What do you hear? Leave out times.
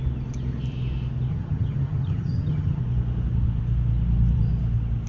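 A motor engine running steadily, a low even drone.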